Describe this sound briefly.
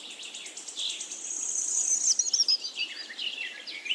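Small songbirds chirping and twittering in quick, high overlapping notes, with a few brief lulls.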